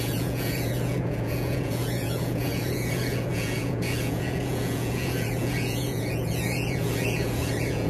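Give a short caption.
Steady drone inside a Class 170 Turbostar diesel multiple unit, from its underfloor diesel engines and running gear.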